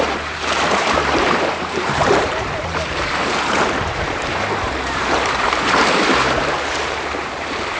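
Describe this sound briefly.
Small waves lapping and splashing at the shoreline, with wind buffeting the microphone in uneven gusts.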